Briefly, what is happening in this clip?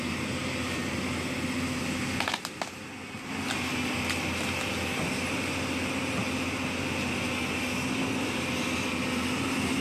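Hyundai crawler excavator's diesel engine running steadily under load as the machine digs and pushes at a tree, with a few short knocks.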